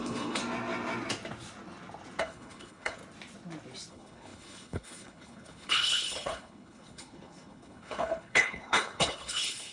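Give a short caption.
Cutlery and ceramic plates clinking and knocking on a tiled counter as food is handled, in scattered sharp taps, a few of them ringing briefly.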